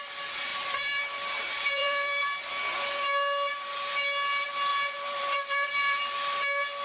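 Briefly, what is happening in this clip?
CNC milling machine's end mill cutting a metal block, a steady high-pitched whine under a hiss of coolant and cutting noise.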